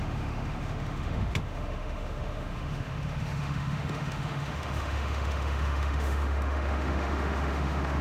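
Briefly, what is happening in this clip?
2013 Ram 3500's 6.7 L Cummins inline-six turbodiesel idling steadily soon after a start from cold, the truck having sat for a couple of days.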